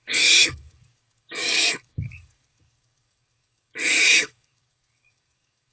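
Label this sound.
barn owl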